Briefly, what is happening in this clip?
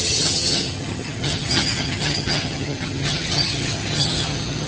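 Freight train passing close by: a steady rumble and clatter of steel wheels on rail under locomotives and autorack cars, with high-pitched wheel squeal.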